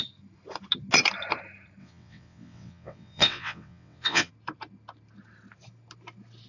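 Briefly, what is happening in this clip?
Metal gauge wrench clinking and scraping against the pressure gauge and regulator body of a paintball HPA tank while the gauge is being unscrewed.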